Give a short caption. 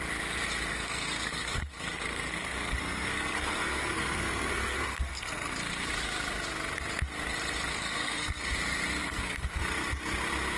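Kart engine heard from a camera mounted on the kart, its revs rising on the straights and falling into the corners over and over.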